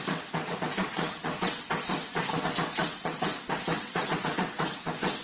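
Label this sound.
drum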